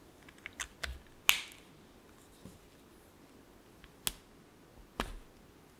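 Plastic caps of a Tombow ABT dual brush pen being pulled off and snapped back on: a quick cluster of sharp clicks in the first half, the loudest about a second in, then two single clicks near the end as the marker-tip cap comes off.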